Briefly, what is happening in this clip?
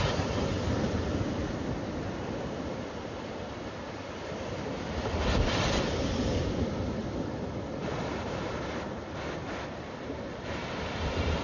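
Sea surf: small waves breaking and washing up a sandy beach as a continuous rush of foaming water.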